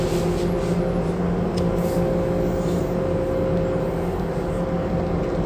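Steady machinery hum that holds a low pitched tone without change, with a few faint light clicks from handling.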